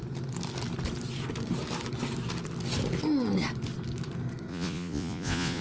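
Clear plastic bags crinkling and rustling as hands handle bagged pins and patches. About halfway through there is a short falling hum from a voice.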